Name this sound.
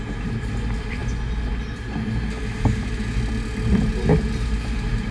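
boat engine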